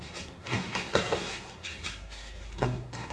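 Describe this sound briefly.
Cardboard box and foam packing being handled as the packing is lifted out.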